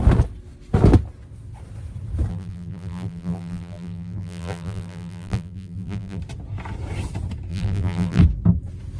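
A few sharp knocks and bumps of things being handled: two close together just after the start and another loud one near the end. Between them run a low rumble and some rustling.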